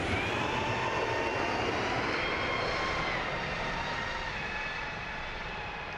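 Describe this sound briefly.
An armoured vehicle's diesel engine idles steadily.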